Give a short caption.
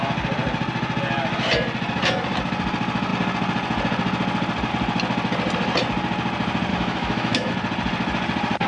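Woodland Mills HM130 Max bandsaw mill running steadily.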